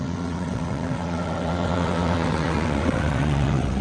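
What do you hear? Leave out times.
Pickup truck towing a livestock trailer.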